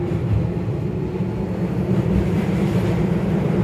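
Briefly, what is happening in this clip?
Keio 8000 series electric train with a Hitachi SiC-VVVF inverter, accelerating: the traction motor whine rises in pitch over a loud rumble.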